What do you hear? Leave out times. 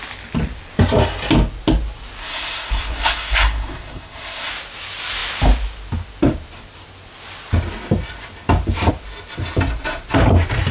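A wooden shelf board knocking and bumping against wooden brackets and the wall as it is worked into a tight fit: a series of irregular thuds.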